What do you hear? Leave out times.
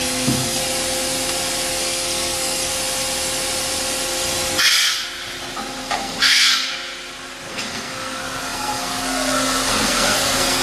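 Daewoo DVC-320 CNC vertical machining center running with a steady hum and fixed tones.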